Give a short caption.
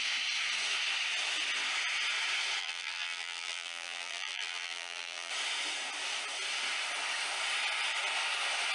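Airbrush spraying thinned black primer onto a plastic part: a steady hiss of air and paint.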